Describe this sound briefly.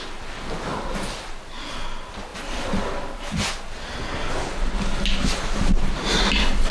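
A person breathing hard while moving about with a handheld camera, with rustling handling noise and a few sharp knocks.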